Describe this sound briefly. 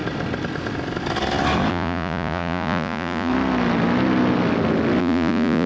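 Two-stroke paramotor engine and propeller running under power on the landing approach.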